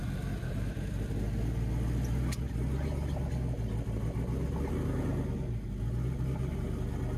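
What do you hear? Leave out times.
Lifted Toyota 4Runner's engine working hard under load, revving up and easing off in turn as it crawls.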